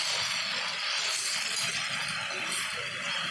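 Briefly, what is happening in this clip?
Momo filling of shredded chicken and vegetables frying in a kadai while a spatula stirs it: a steady sizzle, with a few sharp clinks of the spatula against the pan.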